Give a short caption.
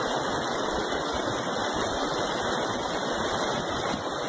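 Muddy flash-flood torrent rushing, a steady, unbroken rush of water.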